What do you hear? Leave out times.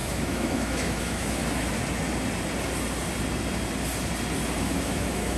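Automatic chicken packaging machine running with a steady mechanical clatter.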